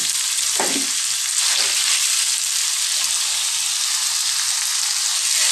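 Sliced onions sizzling in hot oil in a kadai, stirred with a perforated steel ladle: a steady frying hiss as the onions sauté toward golden brown.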